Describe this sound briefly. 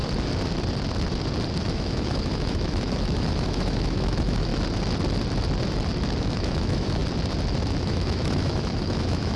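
Mooney light aircraft's piston engine and propeller running steadily, heard from outside the airframe at the tail with wind rushing over the microphone.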